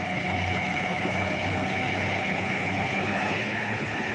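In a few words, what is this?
outboard motor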